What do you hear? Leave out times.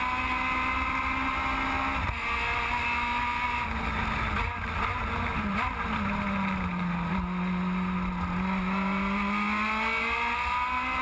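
Aussie Racing Car engine heard from inside the car at racing speed, revs climbing and dropping sharply several times as it shifts gears.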